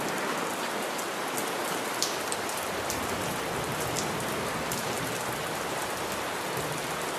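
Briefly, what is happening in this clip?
Gentle rain falling steadily: an even hiss with scattered sharp drop ticks.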